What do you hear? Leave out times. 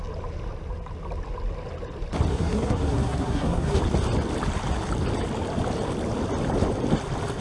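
Electric trolling motor pushing a kayak.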